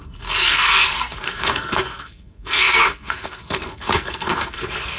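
A sharp folding-knife blade slicing through a sheet of paper twice, each cut a short papery hiss, the first about half a second in and the second around three seconds, with small rustles and clicks of the paper being handled in between.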